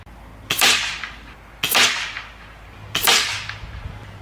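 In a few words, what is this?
air rifle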